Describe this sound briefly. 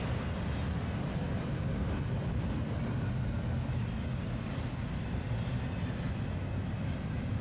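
Double-stack intermodal container train rolling past at speed: a steady rumble and clatter of freight-car wheels on the rails, strongest in the low range and unbroken throughout.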